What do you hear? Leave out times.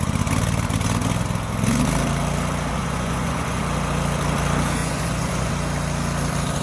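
Engine of a Hudson Oscar 336 Pro portable bandsaw mill idling steadily.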